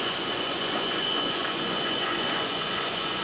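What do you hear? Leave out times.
Sliding-door automation drive running: a steady electric whine with several high tones over a hiss, easing off slightly.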